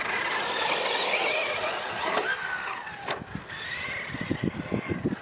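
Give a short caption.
Electric RC truck at speed: the motor and drivetrain whine, sliding up and down in pitch as the throttle is worked, over the hiss of tyres churning dirt and gravel.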